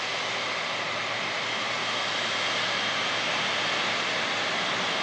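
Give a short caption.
Boeing 777-300ER's twin GE90 jet engines running at taxi power as the airliner taxis closer: a steady rushing noise that grows gradually louder.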